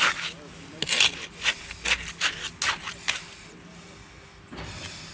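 Margin trowel scraping and working wet concrete along the edge of a steel plate set in a form, in a quick series of rasping strokes that die away about three seconds in.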